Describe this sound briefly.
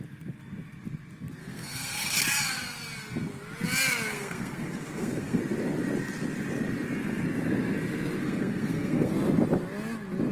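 Turbocharged Ski-Doo Summit 800 snowmobile's two-stroke twin revving up and down as it is ridden around, its pitch repeatedly rising and falling.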